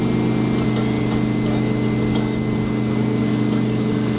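Supra wake boat's inboard engine running steadily at wake-surf speed: an even, unchanging drone with a faint thin whine above it.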